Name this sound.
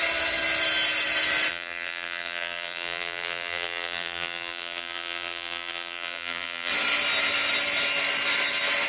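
circular saw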